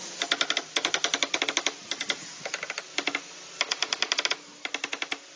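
Several quick runs of light hammer taps on wood, about a dozen taps a second, knocking a round log crosspiece into place in a wooden frame.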